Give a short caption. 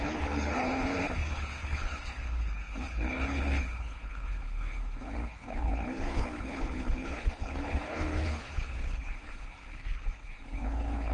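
KTM 300 two-stroke dirt bike engine revving up and down over and over as it is ridden hard, heard from an onboard action camera with heavy low wind and bump rumble underneath.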